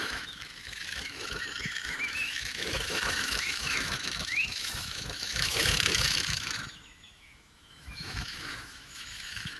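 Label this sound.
porcupine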